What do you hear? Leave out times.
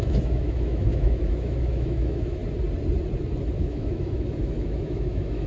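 Road and engine rumble heard inside a moving car in heavy rain, with rain on the windshield.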